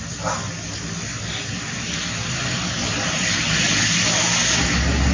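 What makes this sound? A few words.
ambient noise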